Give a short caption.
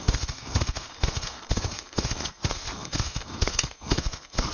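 Hooves of a herd of red deer walking on frozen, snowy ground.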